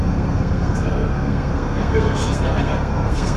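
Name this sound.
bus engine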